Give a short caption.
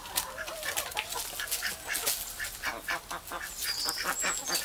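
Domestic ducks calling while being fed grain.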